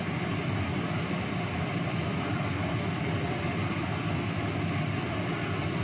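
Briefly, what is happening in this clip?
Steady rushing of a lit gas stove burner under a wok of simmering soup.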